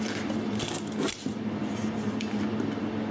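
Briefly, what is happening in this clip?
Electric fan running steadily with an even hum.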